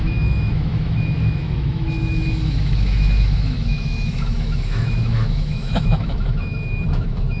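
Hyster reach stacker running, heard from inside its cab: a steady low diesel engine rumble under a warning alarm beeping at an even, steady pace. A hiss comes in about two seconds in, with a few sharp clicks.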